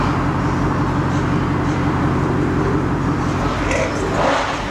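Truck's engine and road noise from inside the slowly moving cab with the window down: a steady low drone that eases off about three and a half seconds in, with a brief noisy sound just after.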